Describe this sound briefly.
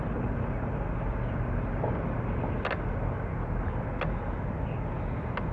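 Steady low rumble of outdoor background noise, with scattered sharp clicks.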